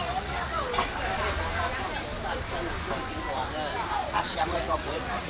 Sec., Xinren Rd., Dali Dist., Taichung City - Traditional market area
traditional market, traffic sound, vendors peddling, Binaural recordings, Sony PCM D100+ Soundman OKM II
Taichung City, Taiwan, 19 September 2017